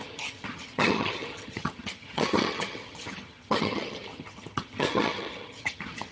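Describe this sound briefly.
Tennis rally on an indoor hard court.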